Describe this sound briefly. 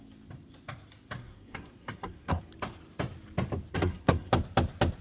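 Hammering on bamboo siding being fixed to a wall.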